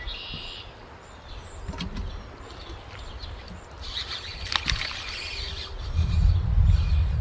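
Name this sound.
birds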